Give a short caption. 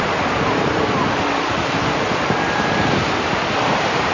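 Steady rushing wind and surf noise.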